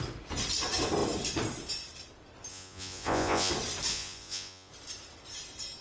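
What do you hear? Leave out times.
Irregular knocks, bumps and scrapes of someone moving about a wooden stage and handling props, with a few sharper knocks.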